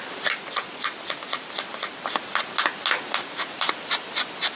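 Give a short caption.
A small ink pad tapped again and again against a paper flower's petals.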